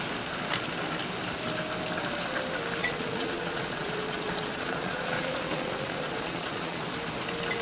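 Pan of ayamase stew, thick green pepper sauce in palm oil, sizzling steadily on the stove. A faint tune of held notes runs underneath from about one and a half seconds in.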